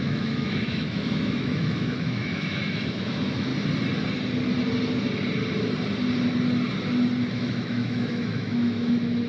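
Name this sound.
vehicle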